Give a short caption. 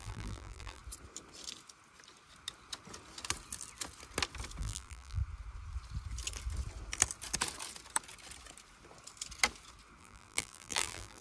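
Dry bamboo canes and twigs crackling, snapping and knocking together in irregular sharp clicks as a gloved hand pushes into a dense bamboo clump and pulls at the stems.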